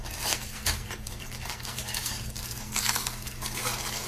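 Light scraping and clicking of a utensil working gravy in a hot pan, over a steady low hum.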